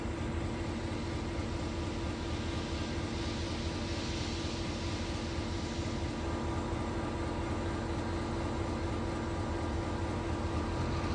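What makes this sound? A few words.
vehicle engine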